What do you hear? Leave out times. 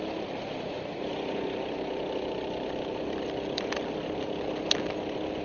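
Go-kart engine running hard, heard on board. Its pitch climbs steadily as the kart accelerates and drops each time the driver lifts off for a corner, several times over. Two brief sharp clicks are also heard.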